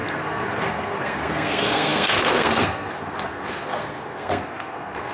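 Cordless drill-driver whirring, building up to a short, loud burst with a rising whine about two and a half seconds in, then dropping back to a low hum.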